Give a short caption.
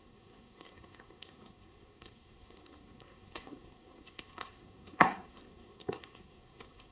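Hands crushing and crumbling chunks of reformed gym chalk, giving soft, scattered crunches and crackles.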